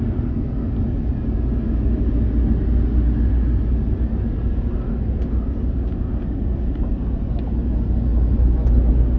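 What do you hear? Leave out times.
Steady low rumble of machinery running aboard a yacht, heard inside the cabin, with a few faint clicks.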